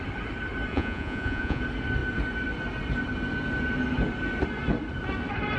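MEMU electric multiple unit train rolling past, with a low rumble and wheels clicking and knocking over the rail joints, and a steady high whine over it.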